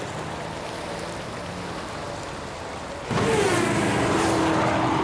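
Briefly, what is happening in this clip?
Steady city traffic noise.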